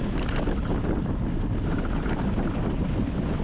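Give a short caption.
Wind buffeting the camera microphone as a mountain bike rolls along a dirt singletrack trail, a loud, steady rushing rumble with a few light knocks from the ride.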